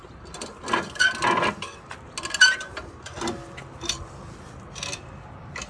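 Irregular metal knocks and scraping as a track tensioner cylinder is handled and shifted in a bench vise, a few of the knocks ringing briefly.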